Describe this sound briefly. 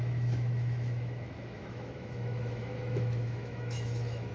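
Airbus A350-900's Rolls-Royce Trent XWB jet engines at taxi power, muffled by terminal glass into a low hum that swells and eases several times, with a thin high whine above it.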